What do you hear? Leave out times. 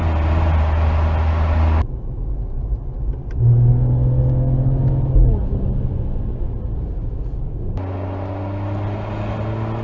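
Mercedes-Benz E-Class sedan engine running under acceleration, its pitch climbing in places.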